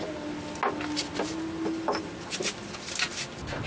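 A few sharp wooden knocks with light rubbing and scuffing as a short two-by-four block is set against and moved along the edge of a plywood panel. The loudest knock comes about a second in. Under the first half runs a faint steady hum that stops partway through.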